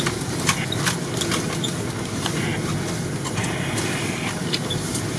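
Off-road 4x4 driving along a rough, rutted snowy track, heard from inside the cab: a steady low engine and drivetrain drone with scattered knocks and rattles as the body jolts over bumps.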